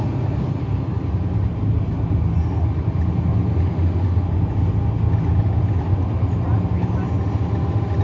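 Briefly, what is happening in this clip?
Cummins ISL9 diesel engine of a 2010 NABI 40-SFW transit bus, heard from the rear seats while working under load.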